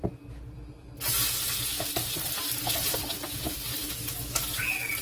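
Raw chicken pieces sizzling as they are laid into a hot non-stick frying pan. A few light knocks come first, then the sizzle starts about a second in and gets louder near the end as a second piece goes in.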